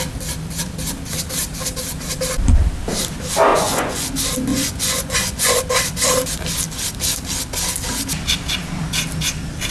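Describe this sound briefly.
Paintbrush bristles swishing over a wooden box in quick repeated strokes as the surface is painted.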